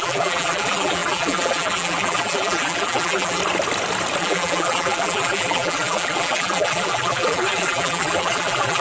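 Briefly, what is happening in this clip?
Shallow forest stream spilling over a fallen log into a small pool, a steady babbling, splashing flow.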